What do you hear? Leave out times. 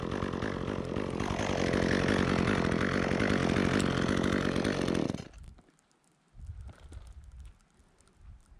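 Chainsaw idling steadily.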